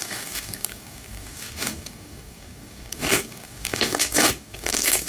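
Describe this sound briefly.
Hands squeezing, stretching and pressing a large mass of glossy slime mixed with foam beads, making irregular sticky crackles and pops in quick clusters.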